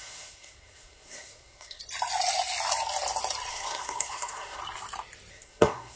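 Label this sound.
pouring water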